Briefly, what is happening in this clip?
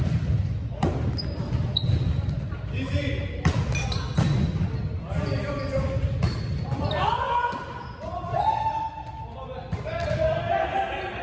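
A volleyball being hit and bouncing on the hardwood gym floor.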